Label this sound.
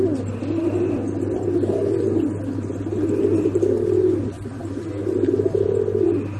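pigeon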